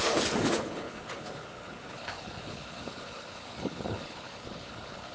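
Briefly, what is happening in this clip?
Diesel engine of an Escorts F15 pick-and-carry crane running steadily at idle.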